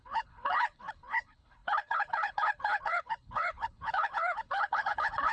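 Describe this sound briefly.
Geese honking.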